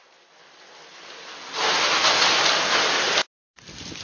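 Heavy rain pouring down: a faint hiss that swells, then a loud, even downpour from about halfway in, broken off by a short gap near the end.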